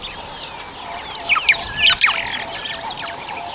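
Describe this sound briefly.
Bush ambience of many small birds chirping and calling in short, scattered notes, over a steady pulsing call underneath.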